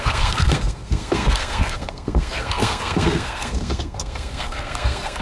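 Baitcasting reel being cranked against a hooked musky, with irregular knocks of rod and boots on the boat deck and wind rushing on the microphone.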